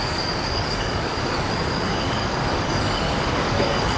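Passenger train pulling away along the track past the platform: a steady rumble of wheels on rail with a thin, high, steady tone held over it.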